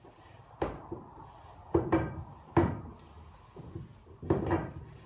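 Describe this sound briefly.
Wooden boards knocking and clattering on a workbench as they are handled and laid down, at irregular intervals, with a rag rubbing oil finish into the wood between the knocks.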